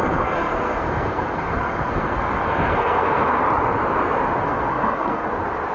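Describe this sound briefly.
Street traffic heard from a moving bicycle.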